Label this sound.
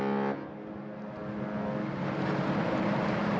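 ship horn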